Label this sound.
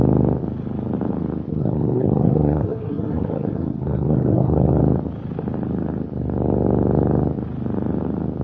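cat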